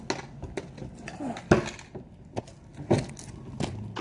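A series of irregular sharp knocks and clacks on a hard surface, the two loudest a little under two seconds in and about three seconds in.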